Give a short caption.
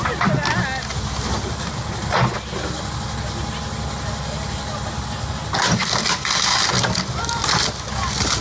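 Backhoe engine running steadily while its bucket repeatedly smashes down on a car body, each blow a sharp crunch of crumpling sheet metal.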